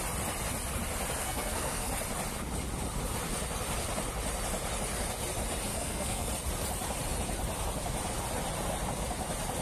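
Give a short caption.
Train passing close by on the rails: a steady rumble with the clickety-clack of its wheels.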